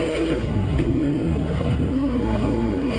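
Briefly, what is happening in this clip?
Stohr WF-1 sports racer's engine at racing speed.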